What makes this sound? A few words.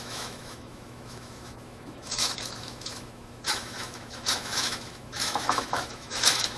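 paper rustling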